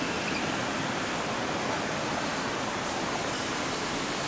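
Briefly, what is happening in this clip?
Steady noise of city road traffic, cars and vans driving past.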